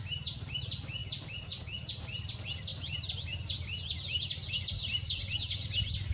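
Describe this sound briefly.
Small birds calling: scattered short high notes.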